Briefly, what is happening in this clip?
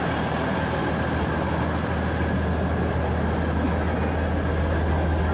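Diesel railbus engine running steadily at standstill, a constant mechanical drone.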